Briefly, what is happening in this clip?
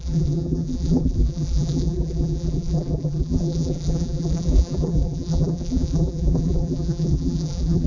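Wind buffeting the microphone.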